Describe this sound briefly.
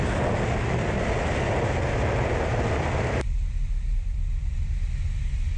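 Steady low rumble and wind noise of a moving vehicle.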